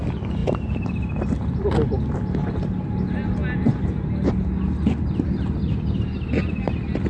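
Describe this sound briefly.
Open-air ambience.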